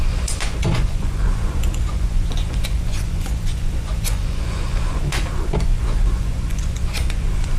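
Scissors snipping through waxed candle wick, a series of short sharp snips at irregular intervals over a low steady hum.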